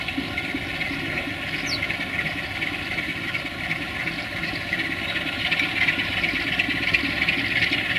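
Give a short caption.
Diesel locomotive engine running steadily with a constant hum as the locomotive moves slowly away.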